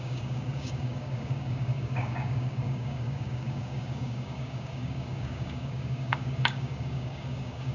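A steady low hum throughout, with a few sharp clicks of a spoon on glass dishes as chutney is served onto the plate, two of them close together about six seconds in.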